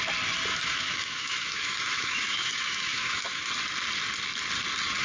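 Steady crowd noise from spectators in a hall, with a few faint clicks.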